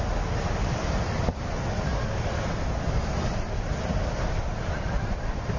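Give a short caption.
Ocean surf washing onto a beach in a steady rush, with wind buffeting the microphone as a heavy low rumble.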